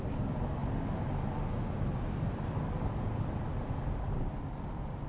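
Steady low rumble of city street traffic and idling engines, dropping a little about four and a half seconds in.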